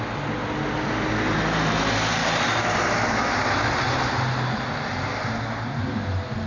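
A motor vehicle passing on the street: its engine and tyre noise build up, peak about two to three seconds in, then fade away.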